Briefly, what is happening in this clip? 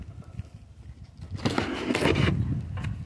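Cardboard box being handled and opened by hand: rustling, scraping and tapping of cardboard.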